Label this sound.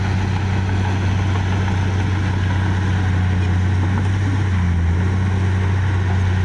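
bulldozer engine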